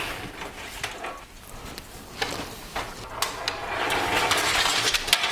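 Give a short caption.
Bundle of thin front-panel cables being pulled and threaded through the cutouts of a steel PC case, rustling and scraping against the metal, with occasional sharp clicks and knocks.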